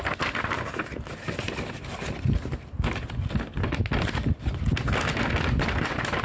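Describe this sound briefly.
Paper rustling and crinkling close to the microphone as a printed paper envelope is handled and opened and a sheet of paper-doll stickers inside it is moved about.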